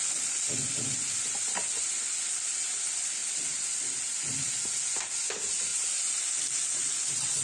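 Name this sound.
frying pan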